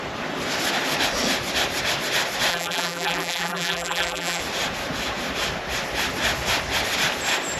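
Fishing reel being cranked steadily to retrieve a crankbait: a soft, even whirring of the reel's gears, pulsing several times a second as the handle turns.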